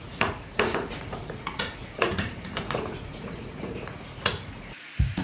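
Irregular sharp metal clinks and taps, about a dozen over five seconds, as a large steel hex nut is handled and set into the jaws of a small metal vise. The loudest clink comes shortly before the sound cuts off abruptly.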